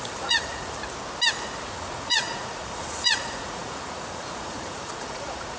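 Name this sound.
waterbird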